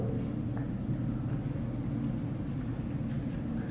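Steady low rumble of room tone in the hall, picked up by the speaker's open microphone during a pause in the talk.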